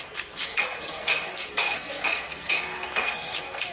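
Rapid, rhythmic scraping as the scales are stripped off a large katla fish, about five strokes a second.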